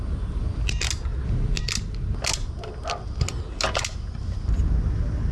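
Vise-Grip automatic wire stripper clicking as it grips and strips the insulation off 8-gauge stranded wire: a string of sharp clicks, several in quick pairs, over a low steady hum.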